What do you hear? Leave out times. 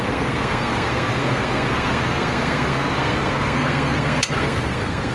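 Scania P310 truck's diesel engine running steadily under way, heard from inside the cab together with road and traffic noise.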